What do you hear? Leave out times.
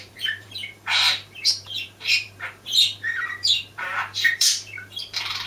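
Budgerigar warbling: a continuous run of rapid chirps, clicks and squawks.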